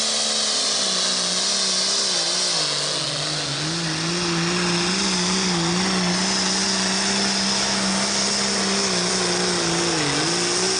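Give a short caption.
Turbocharged diesel engine of an International super stock pulling tractor running at full throttle under load as it drags the sled.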